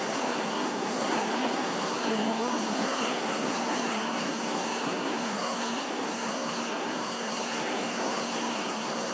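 Steady, even outdoor background hiss, with no distinct events standing out.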